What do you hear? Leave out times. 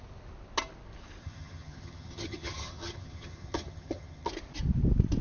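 Metal ladle scraping and stirring thick sea urchin masala in a black iron kadai, with scattered sharp clinks of the ladle against the pan.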